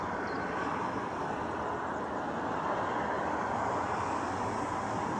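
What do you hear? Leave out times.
Cessna 510 Citation Mustang's twin-turbofan jet engines as it lands and rolls out.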